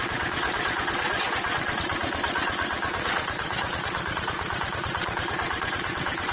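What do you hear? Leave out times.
Two-wheel hand tractor's single-cylinder diesel engine running steadily with a rapid, even firing beat, with a few sharp clicks over it.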